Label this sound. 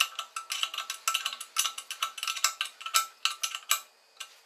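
metal tools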